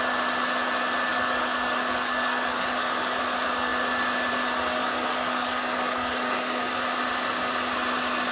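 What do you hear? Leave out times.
Electric heat gun running steadily, blowing hot air over wet epoxy resin to spread the white wave edge into cells.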